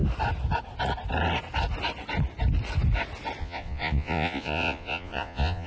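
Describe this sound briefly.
Dog panting hard while playing tug with a toy, with rough handling bumps and rustle.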